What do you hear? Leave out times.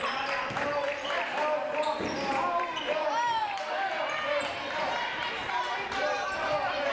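Basketball being dribbled on a hardwood gym floor during a game, under a steady mix of overlapping voices from players and spectators, with the echo of a large gymnasium.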